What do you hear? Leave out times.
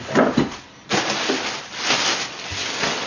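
Foil and plastic packaging of a brake pad kit rustling and crinkling in the hands, with light clinks of the metal pads and fitting hardware inside and the knock of the box against a cardboard carton.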